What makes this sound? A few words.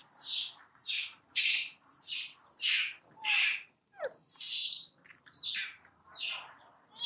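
baby monkey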